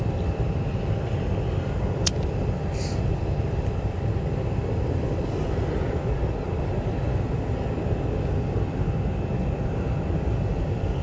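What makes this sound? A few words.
rumble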